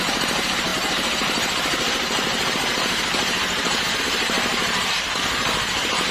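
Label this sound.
circular saw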